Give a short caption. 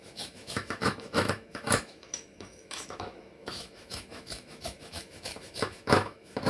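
Scissors snipping through fluffy white fur fabric, a run of short cuts at an uneven pace with a few louder snips.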